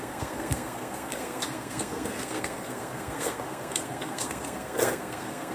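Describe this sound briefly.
Two people eating rice and curry with their fingers: chewing and mouth sounds, with short scattered clicks of hands and food against the plates.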